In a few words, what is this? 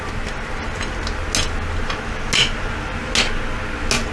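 clicks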